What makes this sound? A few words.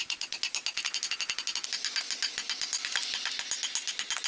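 hatchet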